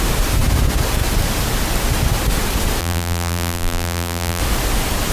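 Steady hiss of room tone with a faint, uneven low rumble, and no distinct events.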